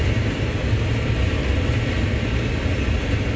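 Forage harvester chopping hay, heard from inside its cab: the engine and chopping machinery running steadily with a constant low rumble.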